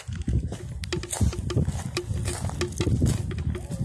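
Footsteps crunching over dry leaf litter and dirt: many irregular crackles over a low rumble on the microphone.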